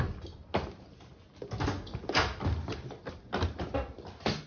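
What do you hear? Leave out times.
Rolling suitcases being wheeled and handled.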